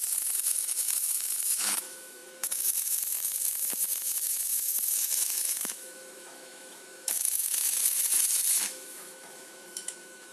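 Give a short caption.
Stick welding on rusty steel plate with a Dalima X7-200G mini inverter arc welder.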